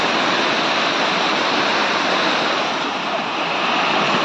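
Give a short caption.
Waterfall rushing: a steady, loud wash of falling water.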